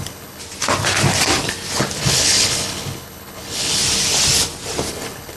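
Plastic sleeve pages of a ring-bound card binder rustling as they are handled and turned, with two sharp clicks about a second and a half and one and a half seconds in, then several soft swishes.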